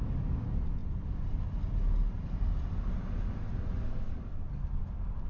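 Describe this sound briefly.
2011 Dodge Ram 1500 pickup running, a steady low rumble, with a few sharp clicks scattered through.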